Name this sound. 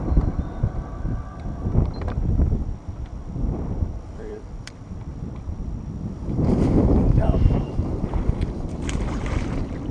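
wind noise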